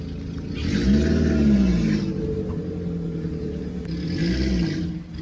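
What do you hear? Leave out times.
A motor vehicle engine running steadily.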